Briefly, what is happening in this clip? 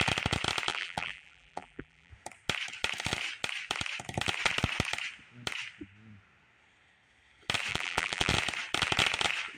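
A Hurricane firework fountain burning, with dense, rapid crackling and popping.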